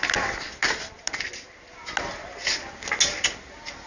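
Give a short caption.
A calf's hooves clicking and tapping irregularly on a concrete floor as it steps about.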